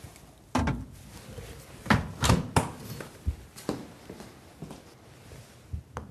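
A refrigerator-freezer door shutting, then a few scattered knocks and thuds of kitchen handling.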